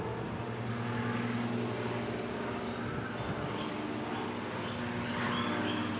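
A steady low engine drone with an even pitch, from a motor running continuously. About five seconds in, birds join with rapid high chirps, and the sound cuts off abruptly just before the end.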